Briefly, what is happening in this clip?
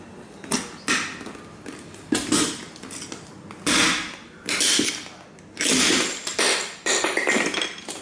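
Model toy trains being stomped and crushed under cowboy boots on a hard board: irregular cracks, crunches and scrapes of breaking plastic and metal parts, some single stomps and some longer grinding stretches.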